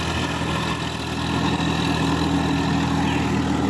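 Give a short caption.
Tractor diesel engine running under load while it tills a flooded paddy field with a rotary tiller, growing louder as it comes closer.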